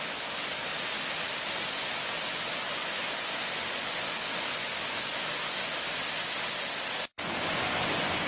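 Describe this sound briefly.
Steady rush of waterfalls and a cascading creek, water pouring over rock ledges.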